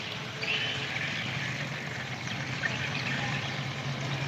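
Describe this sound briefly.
Long-tail boat engine idling faintly at a steady low pitch, throttled back with rubbish fouling its propeller, with a few faint bird chirps over it.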